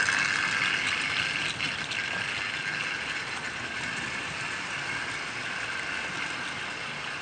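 Several 00 gauge model trains running on their track: a steady whirring of the motors with rattling wheels. It is loudest at the start and fades slowly as the trains move away.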